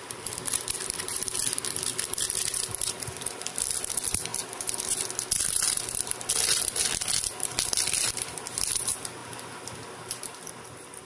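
Clear plastic wrapping crinkling and crackling in quick irregular bursts as it is worked off a stainless-steel watch, dying away near the end.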